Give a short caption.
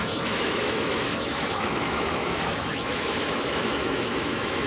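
Vacuum cleaner running steadily while its hose nozzle sucks spotted lanternflies off tree bark, a constant motor whine and rush of air that grows brighter and hissier a couple of times as the nozzle moves over the trunk.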